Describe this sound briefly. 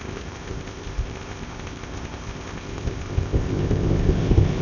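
Steady low outdoor rumble.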